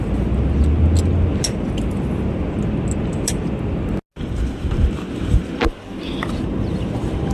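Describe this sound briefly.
Plastic life-jacket buckles and straps clicking as they are fastened.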